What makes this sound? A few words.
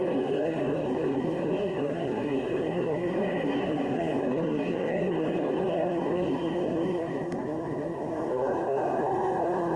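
jet engine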